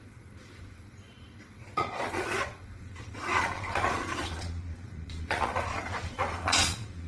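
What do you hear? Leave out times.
Steel ladle stirring a kurma in an aluminium pressure cooker: scraping and clinking against the pot, with a few sharp knocks.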